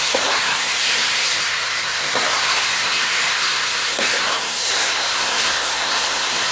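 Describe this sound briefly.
Leatherjacket fish pieces sizzling in a hot steel wok while being stir-fried with a metal spatula, which scrapes and clinks against the wok now and then.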